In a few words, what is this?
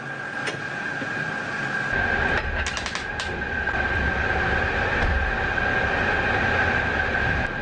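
machinery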